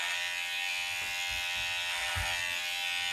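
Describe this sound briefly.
Electric hair clippers running with a steady buzz while cutting short hair.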